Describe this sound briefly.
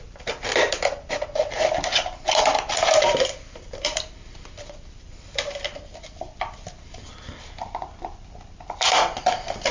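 Knife blade cutting and sawing through a thin plastic soda bottle: crackling and crinkling of the plastic with sharp clicks and scraping, coming in irregular bursts.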